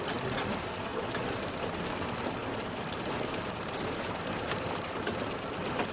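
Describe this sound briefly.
Off-road vehicle's engine running steadily as it crawls over a rutted dirt track, with a fast, even mechanical ticking and a few sharp knocks.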